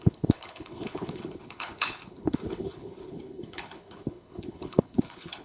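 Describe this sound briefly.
Rolled paper tubes being woven around the spokes of a round plywood weaving board: irregular light clicks, taps and rustles as the tube is pushed through and pressed down against the wood.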